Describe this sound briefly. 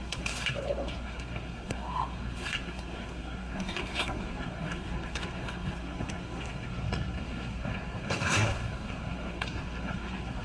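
Metal tongs and kitchen scissors clicking and clinking against a ceramic bowl while cutting crispy chicken cutlets into bite-size pieces.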